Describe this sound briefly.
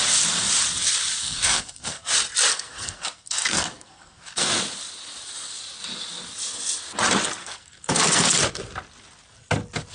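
A shovel chopping into and tearing open a paper sack of concrete mix in a steel wheelbarrow, with sharp knocks of the blade.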